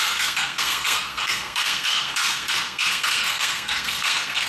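Children's roller skates clattering and rolling over a hard floor in quick short strokes, about four a second, as a toddler shuffles along on them.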